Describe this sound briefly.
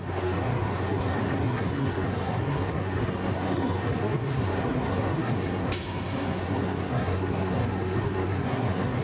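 Fire engine's diesel engine and drivetrain heard from inside the cab while driving: a steady low drone, with a faint whine slowly rising in pitch.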